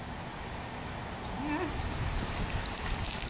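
Low, uneven rumbling noise that grows louder about halfway through, with a faint short voice about one and a half seconds in.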